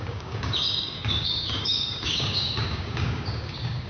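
Basketball shoes squeaking on a hardwood court in quick, overlapping high squeaks, thickest from about one to three seconds in, over the low thuds of a basketball being dribbled, in a large echoing gym.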